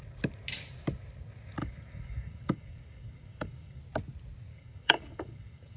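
A kitchen knife stabbing repeatedly into whole raw chickens, its point knocking on the wooden cutting board beneath: about eight short, sharp knocks at irregular intervals over a low steady rumble.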